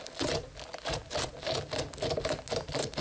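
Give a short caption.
Hands squeezing, poking and folding a bead-speckled slime.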